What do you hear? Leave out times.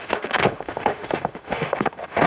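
Toy box packaging being opened by hand.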